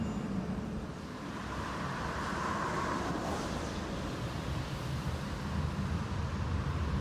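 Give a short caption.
Street traffic and trams.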